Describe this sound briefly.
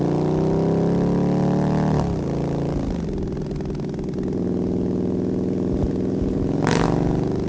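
Motorcycle engine heard from the rider's position.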